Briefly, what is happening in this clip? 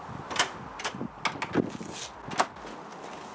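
Irregular knocks, thumps and footsteps as a door is kicked and pushed with a foot instead of a hand.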